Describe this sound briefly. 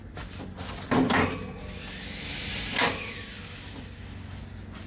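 Irregular knocks, clicks and clatter of tools and parts being handled during hands-on repair work on an air-conditioner fan motor, over a faint steady low hum.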